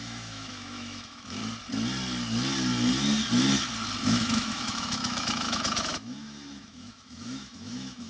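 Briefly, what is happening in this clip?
Off-road motorcycle engine running on a downhill dirt trail, its pitch rising and falling with the throttle, with some clatter.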